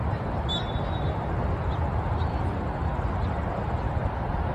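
Steady outdoor background noise, mostly a low rumble, with a brief faint high tone about a second in.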